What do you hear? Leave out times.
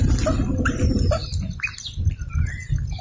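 A flock of rose-ringed parakeets feeding on the ground.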